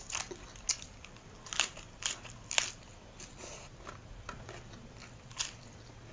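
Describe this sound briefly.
A person chewing a mouthful of rice and sambal petai: quiet.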